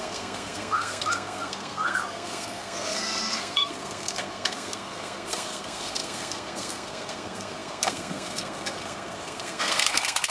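Supermarket checkout background: a steady hum with small clatters. About a second in come three short rising squeaks, and a second of loud rustling comes near the end.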